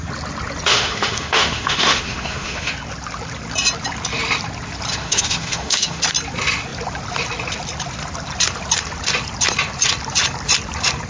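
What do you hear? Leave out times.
Large catla fish being scaled with a knife.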